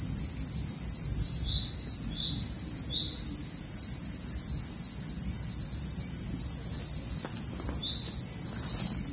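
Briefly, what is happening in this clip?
Steady high-pitched drone of insects, with runs of short, quick chirps coming and going over it.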